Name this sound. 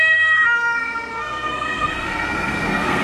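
siren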